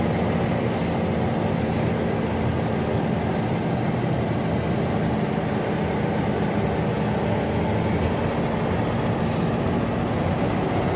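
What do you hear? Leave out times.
Inside the cab of a loaded truck: steady diesel engine and road noise as it descends a steep mountain road.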